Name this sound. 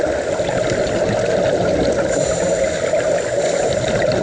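scuba bubbles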